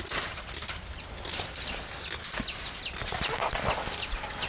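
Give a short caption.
Chickens clucking in the background over the crackle of a thin plastic bag of eggs being handled and small clicks of a knife trimming onion, with a couple of louder knocks.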